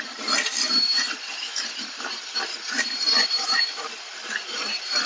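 Electric hand mixer running in a stainless steel bowl of buttercream, with a steady thin whine and irregular clicks of the beaters against the bowl, as the cream is beaten to emulsify it.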